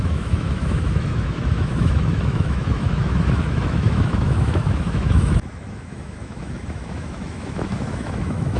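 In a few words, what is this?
car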